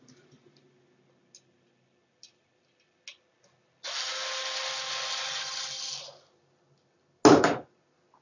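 A few light clicks of parts and tools being handled, then a small electric screwdriver or drill runs steadily for about two seconds, backing out a bracket bolt. A loud double clack follows near the end.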